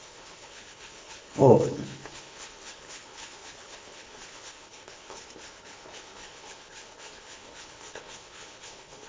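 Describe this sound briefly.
Shaving brush scrubbing shave-soap lather over a man's face and neck: a faint, steady rubbing hiss.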